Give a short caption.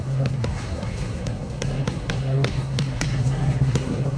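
Chalk on a chalkboard as an equation is written: a scatter of faint, sharp taps and scrapes over a steady low room hum.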